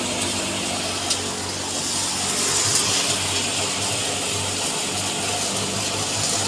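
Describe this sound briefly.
Belt-driven thresher threshing canola: a steady, loud engine hum under the dense rushing noise of the machine beating the stalks.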